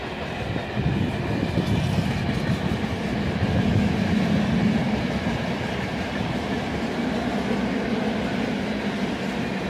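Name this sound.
freight train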